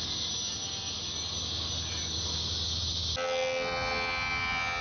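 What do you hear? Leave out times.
Jointer running and planing a walnut board: the machine's steady tones over the noise of the cutterhead knives cutting the wood.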